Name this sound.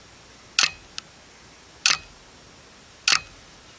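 airsoft gun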